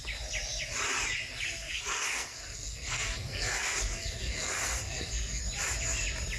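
Telescopic fibreglass arecanut harvesting pole being extended by hand, section by section: a short rasping slide about once a second as each tube is pushed up and clamped. Birds chirp faintly behind it.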